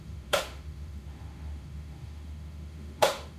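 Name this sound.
dart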